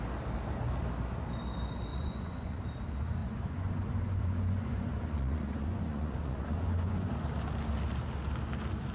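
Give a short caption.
Road traffic.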